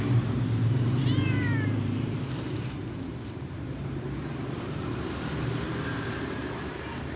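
Ginger kitten meowing once, a single falling cry about half a second in, begging for food, over a steady low hum.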